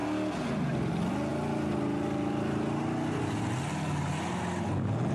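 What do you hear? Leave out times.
Naturally aspirated LS V8, an iron-block 6.0 stroked to 402 cubic inches, revving hard as the mud truck churns through a mud pit.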